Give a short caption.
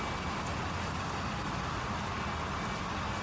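Steady city traffic on a wet street, with wind buffeting the microphone in low rumbles and a faint steady high whine throughout.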